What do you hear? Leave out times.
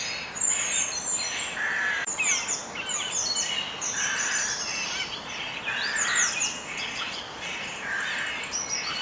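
Woodland birdsong chorus: many birds chirping and whistling in quick high calls.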